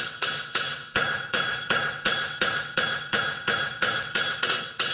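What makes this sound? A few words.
hammer and anvil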